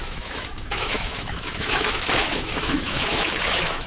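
Black paper bag rustling and crackling, picking up about a second in, as a book is pulled out of it.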